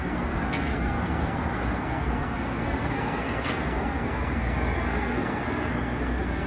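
Steady road traffic noise from cars and a bus passing along a multi-lane city avenue.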